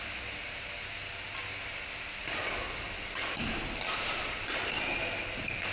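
Badminton rally: several sharp smacks of rackets hitting the shuttlecock, starting a little over halfway, with short squeaks of shoes on the court floor, over a steady hiss.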